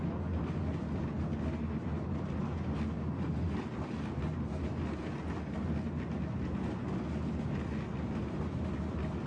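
Tram running along its tracks, heard from inside the car: a steady low rumble of wheels on rails and running gear, with a few faint clicks scattered through it.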